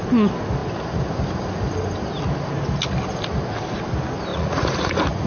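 Insects buzzing and chirping steadily, with a few short sharp mouth clicks and slurps from someone eating out of a bowl.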